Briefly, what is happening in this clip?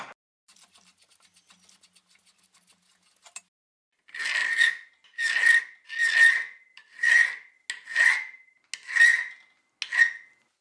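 Hand restoration work on rusty cast-iron and steel grinder parts: light knocks of parts set down on a wooden bench, a hiss of aerosol penetrating oil, and quick runs of rasping strokes.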